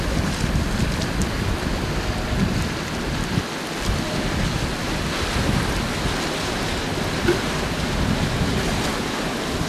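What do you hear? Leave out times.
Wind rumbling on the microphone over waves at an inlet, with a boat's engine in the mix.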